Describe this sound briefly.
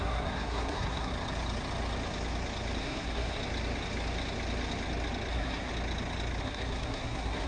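Heavy recovery tow truck's diesel engine running steadily close by, with a deep, even pulse under a constant roar.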